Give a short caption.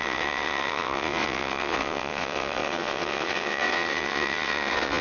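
Alstom Citadis light-rail tram running past on curved track, a steady rolling rumble.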